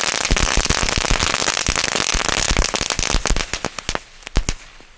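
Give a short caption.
A bundle of Knatterpeitschen (crackling-whip firecrackers) going off.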